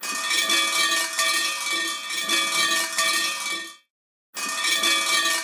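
Japanese Shinto shrine suzu, a cluster of round crotal bells, jangling as it is shaken by its rope. It rings in two bouts: a long shake of about four seconds, a short pause, then a second shake.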